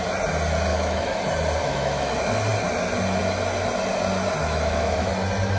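Handheld hair dryer blowing steadily as it is worked over a boy's short, damp hair.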